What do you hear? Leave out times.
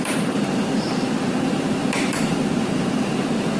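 Computer keyboard keys clicking.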